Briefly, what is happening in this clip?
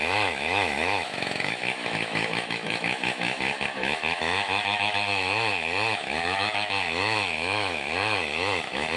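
Two-stroke chainsaw ripping a madang log lengthwise into planks. The engine runs steadily under load.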